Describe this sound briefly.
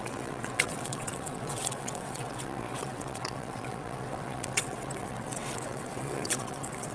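Close-miked chewing of stewed chicken.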